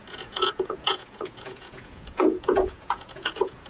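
A warped T-25 tractor valve cover rocked by hand on a flat sheet of glass, its edge knocking on the glass in a string of irregular light clicks, with one louder knock a little past halfway. The rocking shows the cover is bent, the cause of its oil leak.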